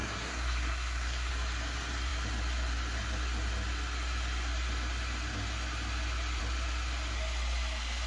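Bauer portable band saw running steadily with a constant motor hum, its blade cutting a small piece of scrap stock.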